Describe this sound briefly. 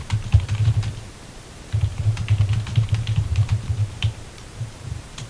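Typing on a computer keyboard: quick runs of keystrokes, each a click with a dull low thump, broken by two short pauses.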